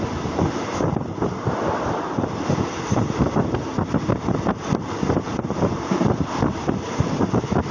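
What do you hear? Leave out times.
Passenger train running at speed: a steady rumble of wheels on the track mixed with wind buffeting the microphone.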